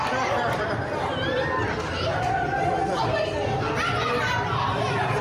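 A group of girls and young women talking over one another in lively chatter.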